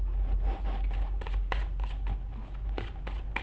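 Playing-card-sized tarot cards being handled: a scatter of faint, sharp clicks and soft taps as cards are pressed down and the deck is moved, over a low steady hum of room tone.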